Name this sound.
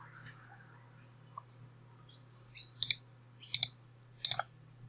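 computer mouse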